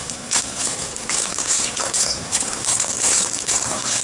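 Irregular crunching and crackling of footsteps on loose pea gravel, with leafy branches rustling close by.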